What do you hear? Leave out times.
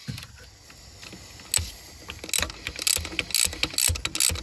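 A 3/8-inch drive ratchet clicking in quick runs as a T27 Torx screw is backed out of the fuel pressure spring housing on a 7.3 Power Stroke's fuel bowl.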